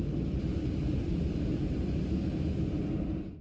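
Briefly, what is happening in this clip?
Hot-air balloon's propane burner firing in two loud blasts.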